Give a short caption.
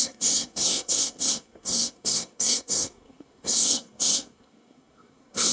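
Spray paint being applied to a diecast model's base in about two dozen short, quick bursts of hissing spray.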